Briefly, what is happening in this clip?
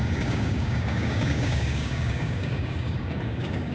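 Double-stack intermodal train's well cars rolling past close by: a steady rumble of steel wheels on rail with a running clickety-clack, swelling and easing slightly as the cars go by.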